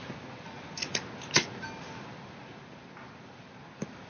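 A cigarette lighter being handled and struck to light a cigarette: a few sharp clicks close together about a second in, then a couple of faint ticks near the end.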